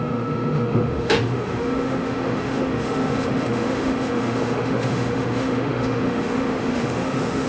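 Metal lathe running steadily with a constant motor and gear whine, while a hand file scrapes against the spinning steel workpiece. One sharp click about a second in.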